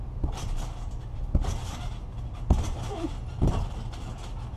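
Feet landing on a trampoline mat: four thumps about a second apart, the last two loudest, over a steady low rumble.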